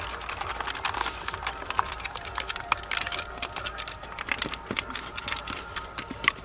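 Wooden dal ghuta spun between the palms in an aluminium handi of milk, churning the milkshake. Its head knocks against the metal pot in rapid, irregular clicks.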